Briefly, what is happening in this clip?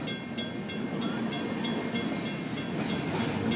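Freight cars of a BNSF local train (tank cars and covered hoppers) rolling past at close range, a steady clatter and rumble of wheels on the rails. A mechanical crossing bell rings steadily over it.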